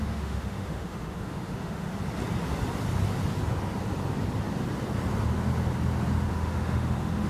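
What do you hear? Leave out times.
Shorebreak surf breaking and washing up a sand beach.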